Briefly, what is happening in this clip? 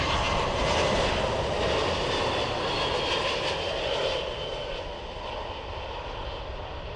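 Boeing C-17A Globemaster III's four Pratt & Whitney F117 turbofan engines on final approach and passing close by.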